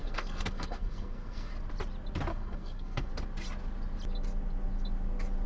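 Irregular plastic clicks and knocks as a folding plastic crate and a plastic step stool are handled and set up as a table inside a car, over a steady low hum.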